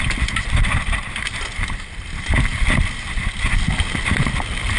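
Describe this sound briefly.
Mountain bike descending a dirt forest trail at speed: rumble of tyres and wind on the camera's microphone, with frequent sharp knocks and rattles as the bike hits roots and bumps.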